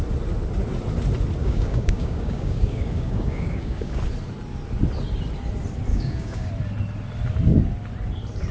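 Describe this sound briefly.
Steady low rumble of an electric unicycle ridden along a dirt forest trail.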